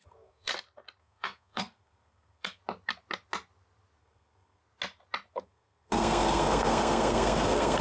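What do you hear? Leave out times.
A stack of paper flipbook cards knocked against a wooden tabletop to square its edges: about a dozen sharp taps in three quick groups.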